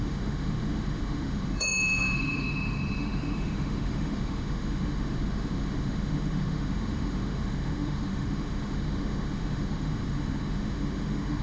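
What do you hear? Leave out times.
Steady rumble in the cab of an NS SGM Sprinter electric train.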